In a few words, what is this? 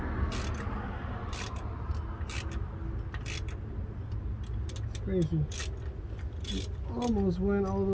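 ratchet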